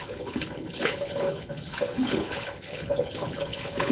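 Water from a garden hose running into a plastic basin full of water, with a hand sloshing and splashing among plastic flowers as they are rinsed.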